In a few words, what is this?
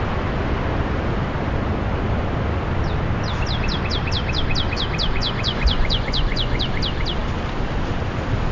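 wind and bird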